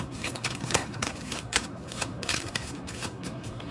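A deck of oracle cards being shuffled by hand: an irregular run of short, light clicks as the cards slide over one another.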